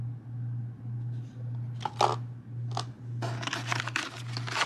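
Foil zip-lock pouches crinkling as they are handled: two short rustles about two and three seconds in, then a denser stretch of crinkling near the end. A low hum pulsing about twice a second runs underneath.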